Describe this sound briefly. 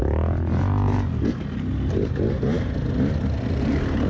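Dirt bike engines revving up and down in quick throttle bursts, the rider's own bike loudest and closest.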